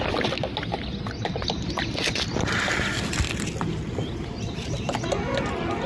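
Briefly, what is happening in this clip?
Gray langurs crunching dry maize kernels and chickpeas: faint, irregular clicks and cracks.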